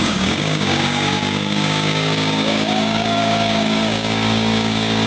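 Honda CG 125 Today's single-cylinder four-stroke engine running at high, steady revs, its rear tyre spinning in pool water and throwing up a constant spray. The revs waver at first and settle about half a second in.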